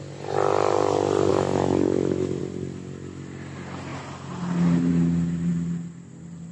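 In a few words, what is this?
vehicle engine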